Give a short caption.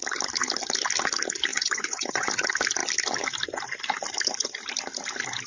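A steady stream of water pouring from a small pump's outlet tube and splashing into a muddy puddle.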